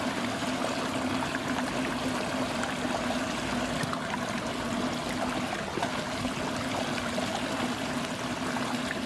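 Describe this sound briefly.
Muddy water swirling steadily and draining down a whirlpool vortex hole, with a steady hum underneath.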